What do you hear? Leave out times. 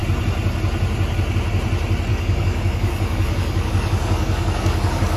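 Truck engine idling steadily.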